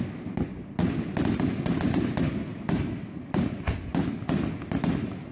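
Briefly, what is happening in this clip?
Aerial fireworks display: shells bursting in a dense, almost unbroken string of loud bangs.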